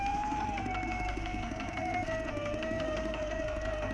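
Single-cylinder diesel tractor engine running steadily with a fast even chugging, belt-driving a coconut grater while a coconut half is pressed against it. A high sustained whine sits over it, sliding slowly lower in pitch.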